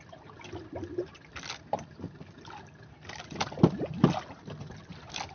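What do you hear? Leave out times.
Small splashes and trickling water at the side of a small wooden boat, with irregular knocks and handling noises as a fishing handline is worked by hand.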